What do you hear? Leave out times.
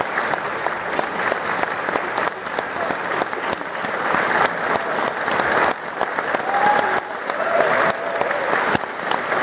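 Audience applauding steadily, a dense patter of many hands clapping.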